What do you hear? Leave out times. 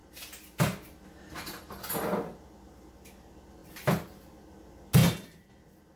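About seven sharp knocks at uneven intervals.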